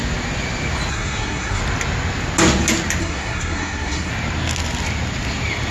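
Steady low outdoor rumble with one sharp knock a little under two and a half seconds in, followed by a couple of lighter clicks.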